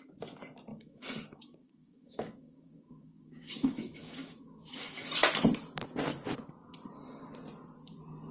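A kitten playing at a folding table's wooden legs: its claws and paws scrabble, scrape and tap against the legs and the wood floor in irregular short bursts, sparse at first, then busiest between about three and a half and six and a half seconds in.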